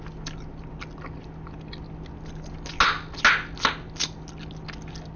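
Bubble gum being chewed with the mouth open: soft wet clicks, then about three seconds in a quick run of four loud smacks.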